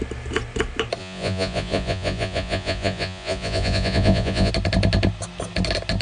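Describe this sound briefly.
Kitchen knife chopping fresh ginger on a wooden cutting board.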